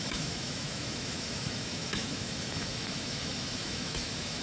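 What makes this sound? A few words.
hoe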